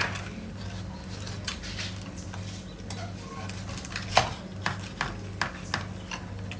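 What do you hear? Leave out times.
Knife and fork cutting into a roasted rabbit on a plastic cutting board: irregular scrapes and sharp clicks of metal against the board and meat.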